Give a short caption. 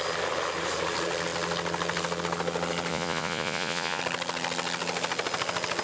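Bell 206 JetRanger III helicopter flying low past, its two-bladed main rotor and Allison 250 turboshaft making a steady droning hum.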